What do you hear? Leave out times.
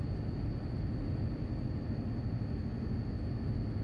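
Steady low rumble of a van driving on the road, engine and tyre noise.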